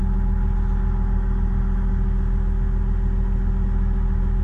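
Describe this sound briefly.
Diesel engine of a heavy crawler machine running steadily, heard from inside its cab as a loud, even drone with a deep hum.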